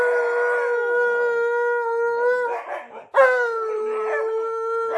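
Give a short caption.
Alaskan malamute howling, set off by singing: a string of long, drawn-out howls.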